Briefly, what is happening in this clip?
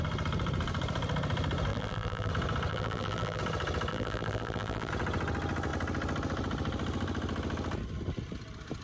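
Two-wheel walking tractor's single-cylinder diesel engine running hard under load as it hauls a trailer of rice sacks through mud.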